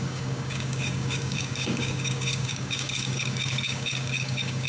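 Small metal clicks and light clinks with a short ring, growing busier in the second half, as the loosened rocker arm bolt is spun out by hand and the rocker arm is worked off an LS3 cylinder head. A steady low shop hum lies underneath.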